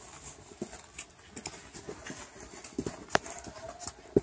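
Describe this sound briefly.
Footsteps of high, hard-soled boots walking on paving and a footbridge deck.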